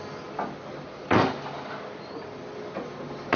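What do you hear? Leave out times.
Digger breaking up concrete.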